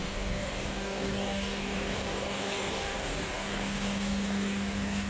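Small Suzuki hatchback's engine idling steadily close by: a constant hum with an even hiss over it.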